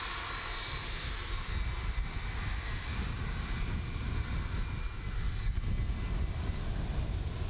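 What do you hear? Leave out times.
Boeing 757-223 freighter's two Rolls-Royce RB211 turbofans running at taxi power: a steady jet rumble and hiss.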